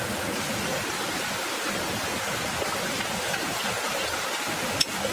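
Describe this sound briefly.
Shallow rocky stream rushing over stones.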